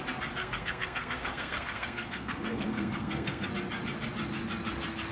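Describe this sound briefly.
American Flyer 312AC Pacific toy steam locomotive running on S-gauge track: its electric motor and gears whir with a fast, even clatter.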